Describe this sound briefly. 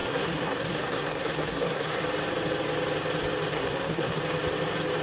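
Melco multi-needle embroidery machine running steadily, stitching without pause.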